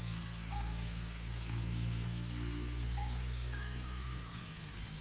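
Insects in the forest keep up a steady, high-pitched chorus, crickets or cicadas, with a faint low hum underneath that stops about four and a half seconds in.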